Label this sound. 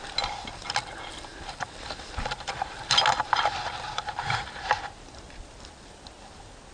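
handling noise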